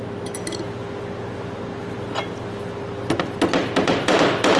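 Mallet tapping on the pivot head of a steel breaker bar: about six quick, sharp strikes in the second half, after a few light metal clinks about half a second in.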